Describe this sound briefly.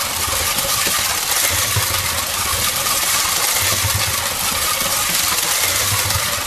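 Vintage LEGO 12-volt train locomotive running around its track: a steady whirring, rattling motor and wheel noise.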